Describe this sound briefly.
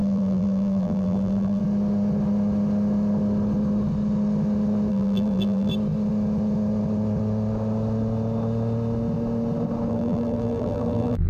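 2015 Yamaha MT-09's three-cylinder engine running steadily at cruising speed over a rush of wind noise.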